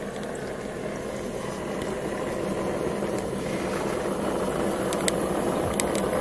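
Propane-fired Stirling engine running steadily, a low whir with the hiss of its propane burner. A few faint clicks near the end.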